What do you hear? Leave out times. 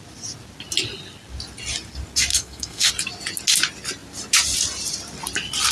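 Scattered sharp clicks and soft rustles.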